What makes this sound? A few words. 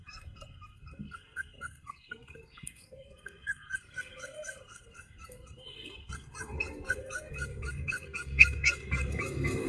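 puppy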